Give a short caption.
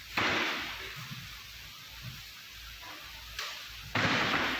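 Large empty plastic drums being set down and stacked on top of one another.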